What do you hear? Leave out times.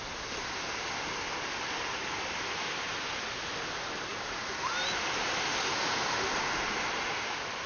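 Small surf washing onto a sandy beach.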